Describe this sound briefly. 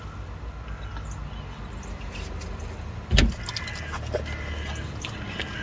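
Crows cawing repeatedly in the background, with a low steady rumble underneath.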